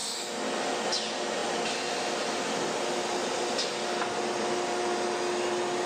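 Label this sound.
CNC router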